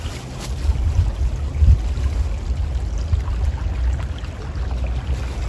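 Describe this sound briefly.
A small forest stream babbling steadily, with a low rumble that comes and goes underneath.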